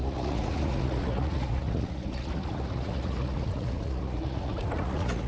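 Yamaha outboard motor running, with water washing around the boat's stern and wind buffeting the microphone in a steady rush.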